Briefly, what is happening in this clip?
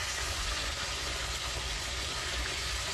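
Mackerel deep-frying in hot oil.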